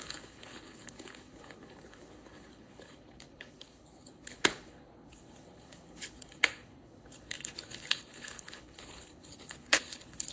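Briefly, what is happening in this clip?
Hands crushing and crumbling dusty dyed gym-chalk reforms: a steady gritty crumble as the chalk breaks down and trickles through the fingers, with scattered sharp snaps as harder pieces break.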